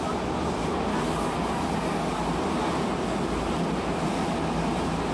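Stockholm metro train running at speed, heard from inside the car: a steady loud rumble and roar of wheels on rail and traction motors. A faint high whine fades out about half a second in.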